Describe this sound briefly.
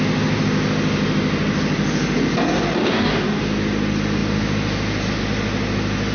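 Steady mechanical hum made of several even tones.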